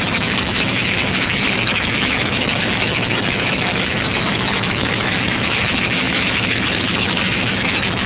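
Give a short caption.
Go-kart engine running under heavy wind rumble on the camera microphone, steady and loud.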